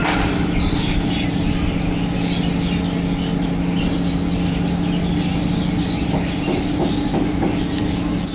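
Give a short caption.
Outdoor ambience.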